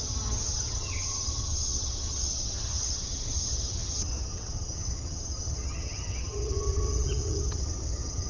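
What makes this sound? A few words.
cicada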